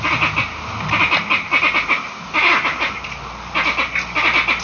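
Barbados green monkeys giving angry calls: about six bursts of rapid, harsh pulsing, each under a second long. The recorder had never heard them make this sound and takes it for a territorial dispute over the mango trees or a fight for power within the troop.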